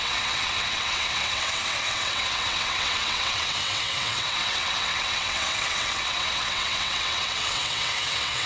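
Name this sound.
knife sharpener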